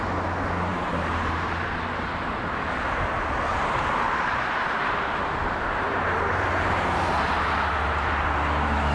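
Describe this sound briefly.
An engine running steadily, a low hum under a broad rushing noise, as from a vehicle on the move.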